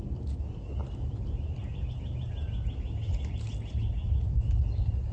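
A small bird singing a fast trill of evenly repeated high notes, about two seconds long near the middle, with fainter high chirps before and after. Under it runs a steady low rumble.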